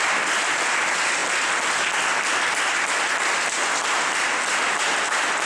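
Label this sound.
applause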